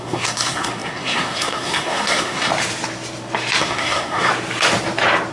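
Paper sheets being shuffled and handled in a string of short, irregular rustles, the sharpest about four and five seconds in, over a steady faint hum.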